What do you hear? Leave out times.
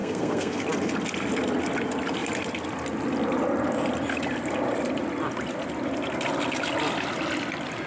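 Shallow water splashing and lapping at a pond's edge as Canada geese, mute swans and ducks paddle and feed in the shallows, with scattered light clicks.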